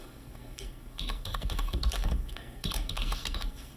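Computer keyboard being typed on: irregular key clicks in short runs, starting about a second in.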